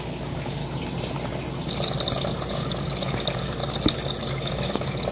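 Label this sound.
hiss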